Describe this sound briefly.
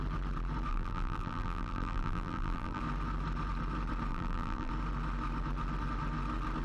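Motorcycle riding at steady speed: a continuous engine drone mixed with wind and road noise. The engine note rises and falls slightly a few times through the bends.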